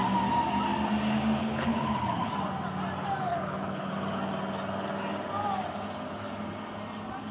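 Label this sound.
pickup truck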